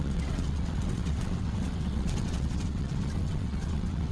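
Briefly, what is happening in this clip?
Motor vehicle engine running steadily, with a few brief clicks or rattles over it.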